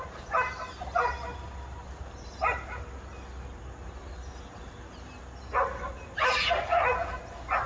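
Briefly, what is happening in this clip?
Several dogs barking in rapid bursts of many short barks.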